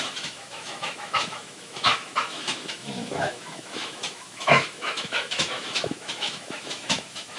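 A dog panting in quick breaths while rubbing and scuffing its body against the corner of a piece of furniture.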